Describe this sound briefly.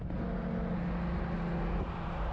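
Car engine running and revving.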